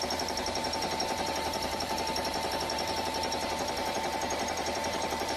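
A 22–23-year-old 1 HP Manjeet-model belt-driven reciprocating air compressor running steadily, its pump chugging in a rapid, even beat with a steady whine over it as it fills its tank with air.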